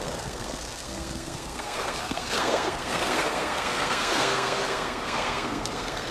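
Sea waves washing onto the shore, swelling and easing, with wind on the microphone.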